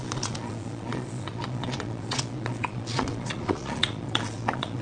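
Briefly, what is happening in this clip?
Paper pages of a glossy catalog being turned and handled: a run of faint, irregular rustles and crinkles, over a steady low hum.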